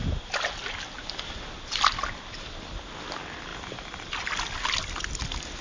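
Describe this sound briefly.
A hooked estuary perch splashing at the creek surface as it is drawn into a landing net: several short splashes over a low rumble of wind on the microphone.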